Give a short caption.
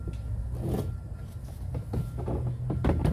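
Hard plastic parts of an Aerobin compost bin being handled and fitted together: scattered clicks, rattles and knocks.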